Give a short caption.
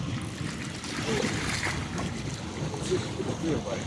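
Steady low rumble and wash of a small boat on open water, with wind on the microphone and faint voices in the background.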